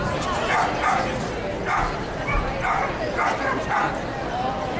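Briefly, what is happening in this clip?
A dog barking.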